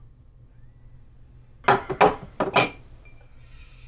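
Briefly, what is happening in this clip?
Whiskey poured from a cut-glass decanter.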